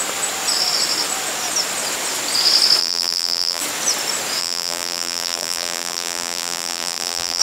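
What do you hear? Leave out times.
Insects trilling in many short, high-pitched bouts over a faint steady high whine.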